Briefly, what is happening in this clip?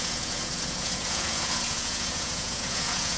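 Chaff-cutter machine running on its stationary engine, a steady engine drone with irregular crackling and knocks as straw or frond material is chopped.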